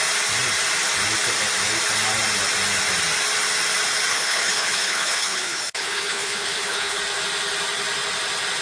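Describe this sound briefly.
Power drill running steadily at about 550 RPM, driving an impeller in a water tank: a steady motor whine over water churning.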